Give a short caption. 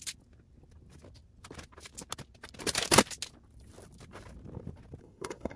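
Vinyl wrap film rustling and rubbing as it is pressed and smoothed by hand onto a golf cart's plastic front cowl, in short irregular bits.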